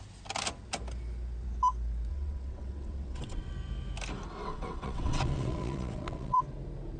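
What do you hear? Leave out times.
Subaru Legacy 2.0GT's turbocharged 2.0-litre flat-four idling steadily. A car's warning chime beeps repeatedly with some clicks.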